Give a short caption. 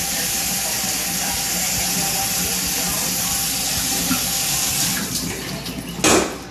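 Motion-sensor kitchen faucet running a steady stream into a stainless steel sink and splashing over a bathing cockatoo.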